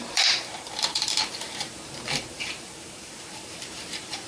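Straw curlers and rubber bands being worked out of hair by hand: one sharp click about half a second in, then a quick run of small clicks and rustles that fades out.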